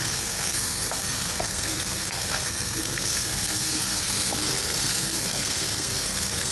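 Potato strips sizzling steadily in hot mustard oil in a non-stick kadhai while being stirred with a spatula, as the dry spices are mixed in and start to roast. A few light clicks sound about one to two and a half seconds in.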